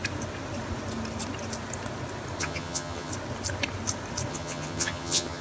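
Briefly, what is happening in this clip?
Ragdoll cat licking paste treat from a squeeze tube.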